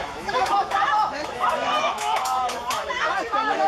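Sideline spectators chattering, several voices talking at once, with a few short sharp clicks about halfway through.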